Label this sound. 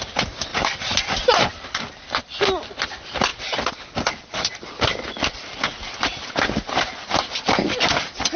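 hand clapping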